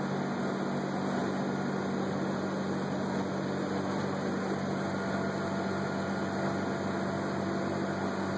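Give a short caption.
The four Wright R-1820 Cyclone radial engines of a B-17 bomber running steadily in flight, heard from inside the nose compartment.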